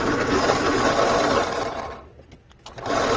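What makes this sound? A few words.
belt grinder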